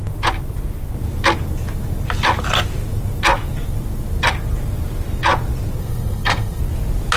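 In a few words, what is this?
clock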